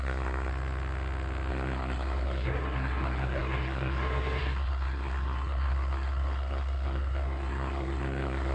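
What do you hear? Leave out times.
Vittorazi Moster two-stroke paramotor engine and propeller running at steady cruise power in flight, an even drone with a few faint brief noises over it.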